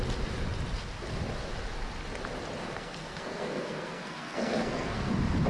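Wind buffeting the microphone over open water: a rumbling rush that eases in the middle and comes back abruptly about four and a half seconds in.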